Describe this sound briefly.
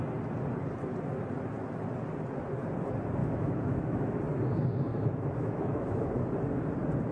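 Airbus A380 jet engine noise.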